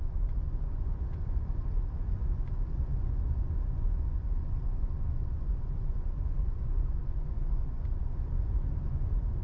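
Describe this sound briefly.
A diesel car driving steadily along a road: a constant low rumble of engine and tyres, with a faint steady whine.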